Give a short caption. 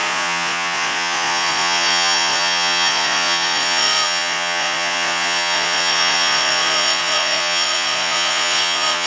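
Protool DCC AGP 125 vacuum-shrouded grinder cutting a non-slip groove into a polished concrete step along a guide rail.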